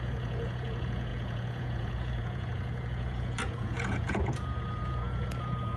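Steady low hum and faint hiss from the ham radio setup, broken by a few sharp clicks around the middle and joined by a faint steady beep-like tone near the end, as the Echolink echo test is about to play the transmission back over the radio.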